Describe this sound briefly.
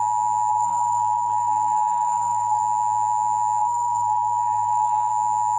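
Emergency Alert System attention signal.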